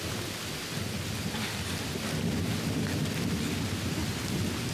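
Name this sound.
rainstorm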